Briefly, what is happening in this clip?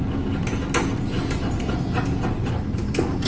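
Short plastic clicks and taps as a black cable connector and its clip are handled and fitted on the side panel of a resuscitator.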